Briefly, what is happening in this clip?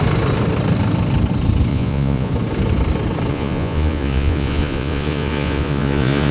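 Car engine running steadily while driving, with road noise.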